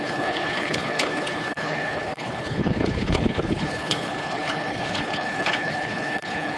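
Comfort Aire 15,100 BTU window air conditioner running, its fan and compressor making a steady hum with a thin high tone; it runs smoothly and is blowing cold. A few sharp plastic clicks come as the front grille panel is opened, with a short low rumble about two and a half seconds in.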